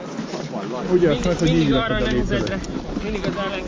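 People's voices talking, with a low rumble underneath from about a second in.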